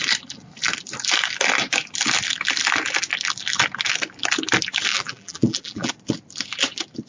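Clear plastic packaging sleeve with tissue paper inside, crinkling as hands press and handle it, in quick, irregular crackles.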